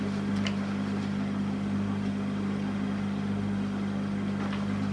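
Steady low electrical hum with a faint hiss underneath, and a faint tick about two-thirds of a second in.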